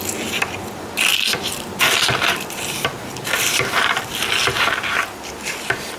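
A metal spoon scraping and stirring inside a plastic Chobani Flip yogurt cup, mixing crunchy toppings into the yogurt: a series of short scrapes and clicks in bursts.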